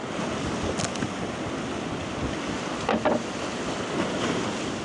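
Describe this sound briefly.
Sea waves washing ashore with wind buffeting the microphone, broken by a few short sharp knocks.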